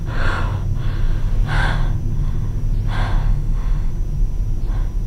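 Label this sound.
breathing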